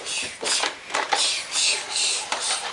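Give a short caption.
Steam-train chuffing for a Thomas the Tank Engine toy.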